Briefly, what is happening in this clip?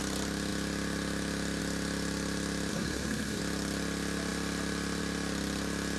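Small gas engine on a hydraulic log splitter running steadily.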